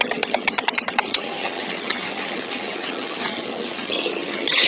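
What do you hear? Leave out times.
Bare hands scraping and scooping dry, crumbly soil out of a hole: a quick run of scratches.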